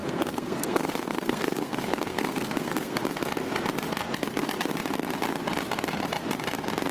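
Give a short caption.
Fireworks finale: aerial shells bursting in a continuous barrage, overlapping bangs and crackles with no pauses between them.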